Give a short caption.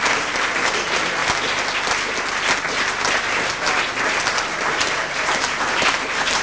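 Audience applauding the cast's bows.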